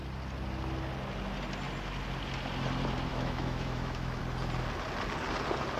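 Lotus Esprit Turbo's turbocharged four-cylinder engine running steadily at low speed as the car drives slowly over a snowy street.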